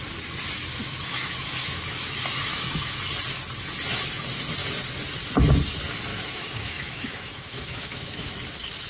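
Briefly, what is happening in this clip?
Soft dripping and dabbing as a strip of food is dipped in a bowl of liquid and pressed into a metal bowl of flour, over a steady hiss.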